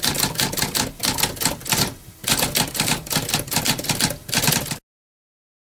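Typewriter typing: a fast run of key strikes with a brief pause about two seconds in, stopping abruptly about four and a half seconds in.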